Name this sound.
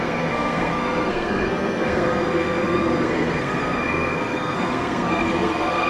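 leaf blower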